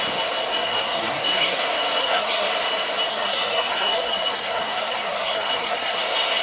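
Class 66 diesel-electric freight locomotive running steadily on its EMD two-stroke V12 as it draws away hauling an intermodal train, mixed with the rolling noise of the train on the track.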